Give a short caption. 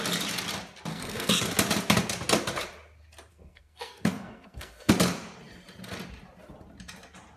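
Plastic push-along toy vacuum rattling and knocking against wooden stair treads as a toddler drags and lifts it up the steps, with repeated sharp thuds and rattly bursts.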